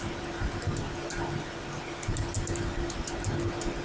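Computer keyboard typing: quick, irregular keystroke clicks, with a fast run of them about two and a half seconds in, over a steady low hum.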